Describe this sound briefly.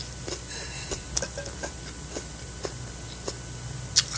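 Close-up eating sounds: chewing, with a metal spoon clinking against a soup bowl and plate in scattered sharp clicks.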